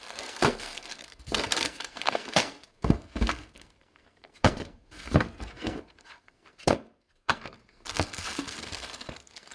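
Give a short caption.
Snack bags and small packages crinkling, rustling and knocking against cardboard as they are packed into a box. Later come two long rasping strips of packing tape being pulled across the box's top.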